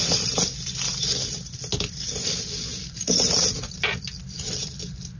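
Metal chain links clinking and jingling as a necklace of interlocking metal rings is handled and spread out on a cloth, with a few sharper clicks, the loudest about three seconds in.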